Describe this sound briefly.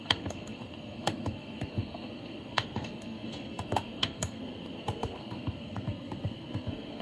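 Buttons on a Daikin wired air-conditioner remote control clicking as they are pressed, in quick irregular runs of several presses with short pauses between.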